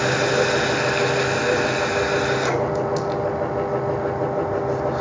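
Long draw on a vape mod with a Hobo V3 rebuildable dripping atomizer: a steady airy hiss of air pulled through the atomizer for nearly three seconds, ending with a few light clicks.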